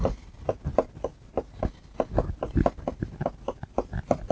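A stylus tapping and scratching on an interactive display board during handwriting: a faint, irregular run of short clicks, several a second.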